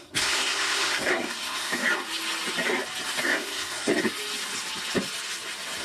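Pork ribs hitting hot oil in a large wok and sizzling, the sizzle starting suddenly about half a second in. A spatula scrapes and turns the ribs several times as they fry.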